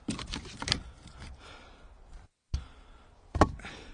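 Split seasoned red oak firewood knocking wood on wood as pieces are set onto a stack, several sharp knocks in the first second and two more toward the end.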